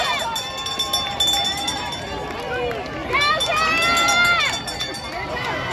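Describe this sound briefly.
Spectators shouting long, drawn-out cheers to runners in a track race.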